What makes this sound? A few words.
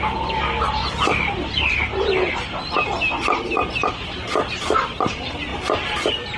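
cleaver chopping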